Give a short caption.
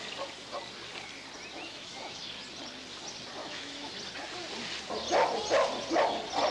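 Animal calls: scattered short pitched calls and glides.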